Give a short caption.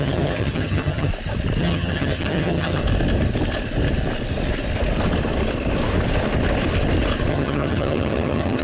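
Mountain bike riding down a rough dirt trail.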